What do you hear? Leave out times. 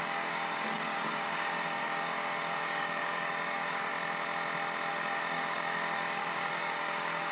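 DeWalt 20V Max cordless inflator running steadily in its high-pressure mode, pumping an inflatable kayak's floor chamber up toward a preset 9 psi.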